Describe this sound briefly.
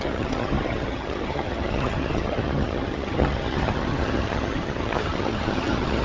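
Rough, choppy sea water washing and breaking around the boat and the jetty rocks, with wind buffeting the microphone in a steady, loud rushing noise.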